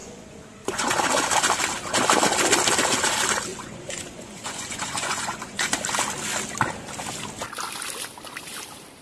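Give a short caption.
Hands splashing and sloshing in shallow muddy pond water.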